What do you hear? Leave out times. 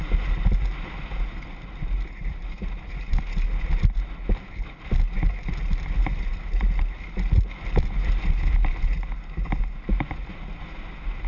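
Wind rumbling on the camera microphone and the rattle of a mountain bike riding fast down a rough dirt trail, with frequent sharp knocks as it hits bumps.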